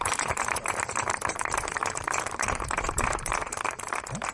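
A crowd of guests applauding, many hands clapping at once, dying away toward the end.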